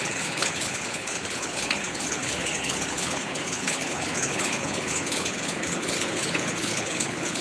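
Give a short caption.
Steady machine noise of factory machinery running, with a few faint ticks.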